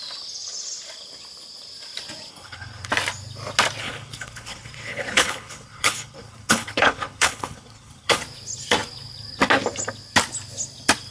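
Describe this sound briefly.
Insects buzzing steadily.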